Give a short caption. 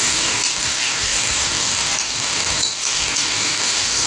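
Sliced sausage sizzling and frying in hot oil in a metal pot: a steady hiss, with occasional sharp clicks as the pieces are dropped in and turned.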